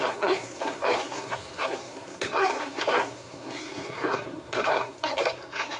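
Sardines and eggs frying in a pan, sizzling while being stirred, the utensil scraping against the pan in repeated irregular strokes, a few a second.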